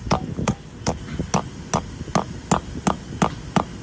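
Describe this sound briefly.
Steel hammer head striking a 3/8-inch steel wedge anchor bolt, driving it down into a hole drilled in concrete.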